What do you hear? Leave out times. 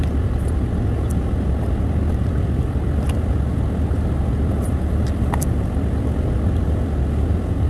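Steady low rumble outdoors with no speech, broken only by a few faint clicks.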